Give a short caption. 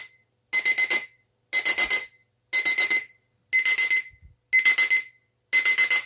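High-voltage arc from a single-MOSFET flyback driver, modulated by an alarm clock chip-on-board circuit so that the arc sounds the alarm's beeping.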